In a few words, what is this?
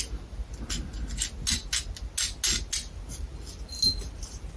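plastic case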